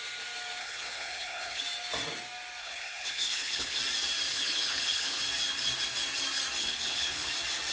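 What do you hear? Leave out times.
Cordless electric spin brush with a flat brush head, its small motor whirring.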